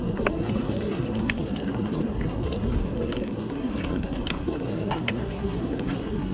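Steady rumble of wind and small waves lapping against the boulders of the shore, with scattered light clicks and ticks.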